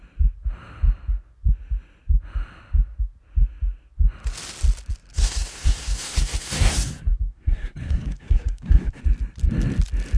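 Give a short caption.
Sound-designed heartbeat thumping steadily under rhythmic breathing.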